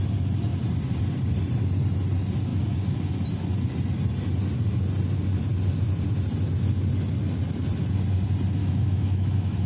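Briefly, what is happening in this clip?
Steady drone of a small propeller aircraft's engine heard from inside the cabin in flight: a strong low hum with a thin high whine over it, unchanging throughout.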